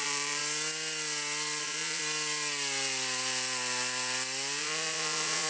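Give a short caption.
Poulan Pro PP4620AVX two-stroke chainsaw running at full throttle, bucking a Douglas fir log into rounds. The engine holds a steady pitch under load in the cut.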